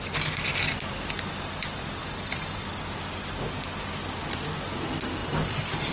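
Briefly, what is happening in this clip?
Small metal scraper blade scraping leftover adhesive tape and silicone off a phone's metal frame: faint, scattered short scratches and clicks in small clusters.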